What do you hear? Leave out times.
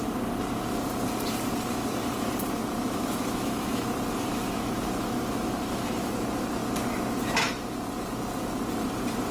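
A pancake frying in a frying pan under a steady hum.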